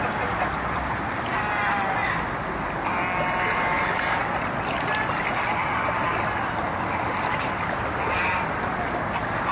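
White domestic geese giving a few calls, the longest about three seconds in, over a steady background rumble.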